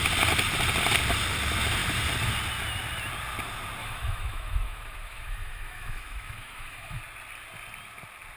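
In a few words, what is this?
wind noise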